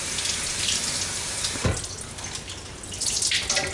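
Kitchen faucet running over a head of iceberg lettuce being rinsed in the sink, with a single knock about halfway through.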